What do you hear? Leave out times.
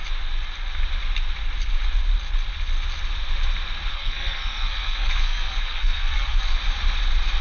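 Wind buffeting the microphone of a bike-mounted camera during a fast mountain-bike descent, a heavy rumble, over the steady rush of the tyres rolling on a gravel and leaf-covered dirt track.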